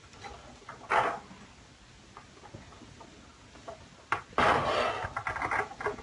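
Kitten playing with cat toys on a hard floor: a short rustle about a second in, then, near the end, a sharp knock and about a second and a half of clattering and rattling as a toy is knocked about.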